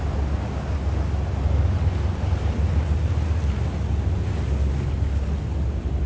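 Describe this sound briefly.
Wind buffeting the microphone as a steady low rumble, over the hiss and wash of choppy harbour water.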